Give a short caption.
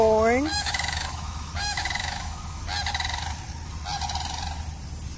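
Large birds honking.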